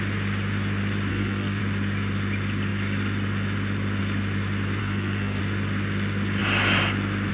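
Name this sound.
electrical hum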